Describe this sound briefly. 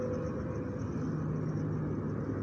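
Steady outdoor background noise with faint scattered calls.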